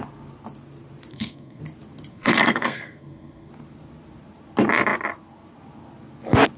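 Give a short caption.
Small plastic clicks and rustles as LEGO minifigure pieces are handled and moved about on a baseplate, in several short separate bursts.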